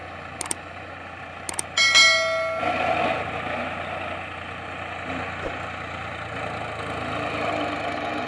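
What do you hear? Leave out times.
Powertrac 445DS tractor's diesel engine running steadily under load while it drives a rotavator through a flooded paddy field, growing fainter and louder again as the tractor moves.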